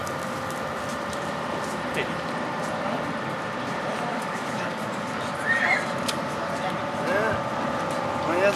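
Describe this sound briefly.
Town street ambience.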